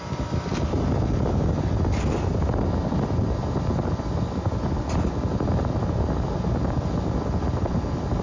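Freezer's refrigeration condensing unit running close up: compressor and condenser fan making a steady, loud, low rumble, with a few light clicks.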